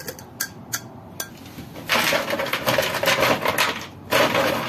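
A glass tapping lightly against a ceramic bowl of coloured sugar, a few small clinks in the first second and a half. Then about two seconds of louder dense rustling noise, and a shorter burst of it near the end.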